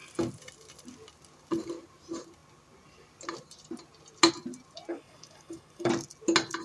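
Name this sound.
frying fat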